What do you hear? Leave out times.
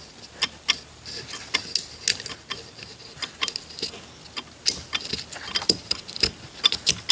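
Irregular metallic clicks and ticks from a TH350 transmission's roller clutch and the drum around it as the drum is worked on and turned by hand, the rollers clicking in the clutch's freewheeling direction.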